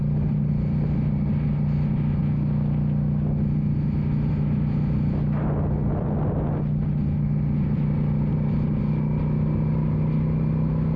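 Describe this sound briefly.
2016 Yamaha V Star 650 Custom's air-cooled V-twin engine running at a steady cruising speed, its low pitch holding nearly constant.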